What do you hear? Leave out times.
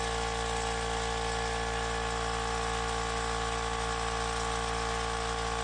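Air compressor running steadily, pumping air into a freshly plugged tire.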